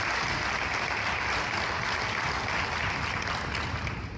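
Audience applauding in a large hall, a dense patter of many hands clapping that slowly weakens and dies away near the end.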